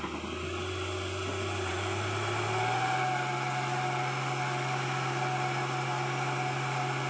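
Mitsubishi Fuso truck's diesel engine running hard under load, its pitch rising about two and a half seconds in and then holding steady. The truck is straining on a climb it is not strong enough to make.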